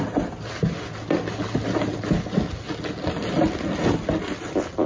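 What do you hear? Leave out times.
Cardboard shipping box being opened and its packaging handled: irregular scrapes, rustles and knocks.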